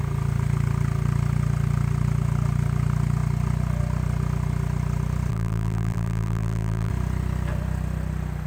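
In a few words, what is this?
car exhaust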